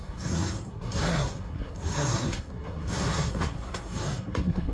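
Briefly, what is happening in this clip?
A yacht's sheet winch ratcheting in a string of short rasping bursts as the headsail sheet is hauled in during a tack, over a steady rumble of wind on the microphone.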